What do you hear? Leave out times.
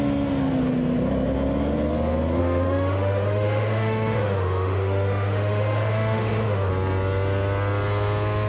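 Kawasaki Ninja 250 parallel-twin engine under racing use.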